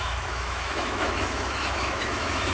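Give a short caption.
Off-road vehicle engines running low and steady at crawling pace.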